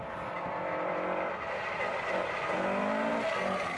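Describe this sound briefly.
Rally car engine approaching at high revs, growing louder, its pitch rising and dropping sharply several times with gear changes.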